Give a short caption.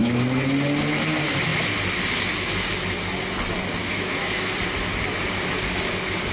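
Tofu cubes sizzling as they deep-fry in a wok of hot oil.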